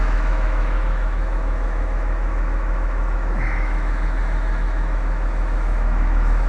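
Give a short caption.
An engine running steadily: a continuous low drone of unchanging pitch, with a few brief dips in level.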